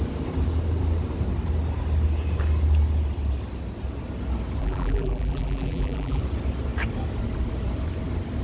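New York City subway train at the platform, a steady low rumble with a few faint clicks.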